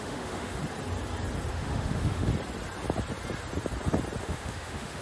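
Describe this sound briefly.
Wind buffeting the microphone in uneven gusts over the rushing water of a ship's wake.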